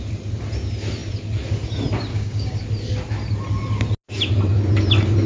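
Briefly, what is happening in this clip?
Small birds chirping over and over, each chirp a short high note sliding downward, over a steady low hum.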